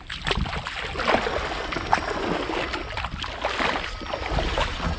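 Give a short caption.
Water sloshing and splashing as a person wades knee-deep through a shallow canal, legs pushing through the water in irregular swishes.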